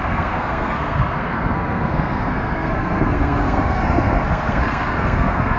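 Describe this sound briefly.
British Airways Airbus A380 on final approach.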